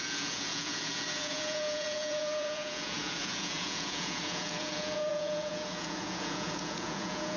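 Probat drum roaster dropping a batch of freshly roasted coffee beans, just past second crack, into its cooling tray: a steady rushing hiss of beans pouring and tumbling under the turning stirring arms, starting abruptly as the door opens. A short steady tone recurs about every three seconds.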